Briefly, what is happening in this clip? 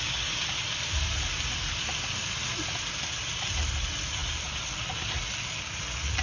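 Crabs in a sauce sizzling in a hot stainless wok while being stirred and ladled.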